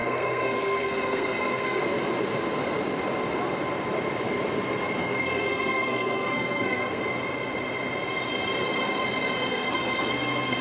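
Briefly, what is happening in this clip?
LNER Class 801 Azuma electric train arriving and slowing along the platform.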